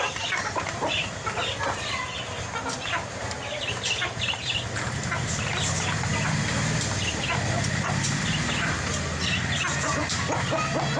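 A flock of desi chickens and roosters clucking with many short calls while they feed. A low, steady hum underneath grows stronger from about halfway in.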